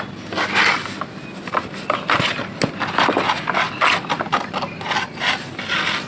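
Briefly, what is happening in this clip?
Dry soil being crumbled and rubbed by hands, with fingers digging into loose dry dirt in a plastic tub: irregular dry crunching and rustling.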